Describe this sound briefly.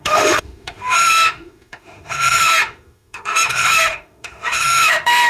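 Flat hand file rasping back and forth across the steel jaw of a rusty old Soviet screw wrench held in a bench vise.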